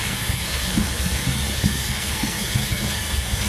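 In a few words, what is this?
frying steak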